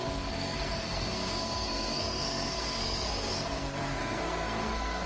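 Hand-held electric grinder running against a metal fitting with a high whine that rises slightly, then cuts off a little over three seconds in. A steady lower hum continues beneath it.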